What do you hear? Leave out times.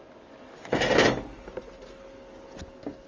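Welder tack-welding steel square tubing.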